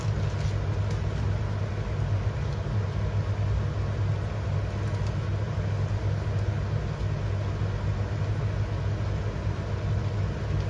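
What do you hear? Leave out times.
Gas stove burner running on a high flame under a wok, a steady low drone.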